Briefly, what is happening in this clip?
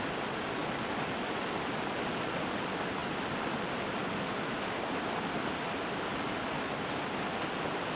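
Steady rush of a small river cascade tumbling over boulders into a pool.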